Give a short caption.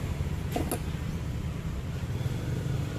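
Steady low mechanical hum, like a fan or an idling engine.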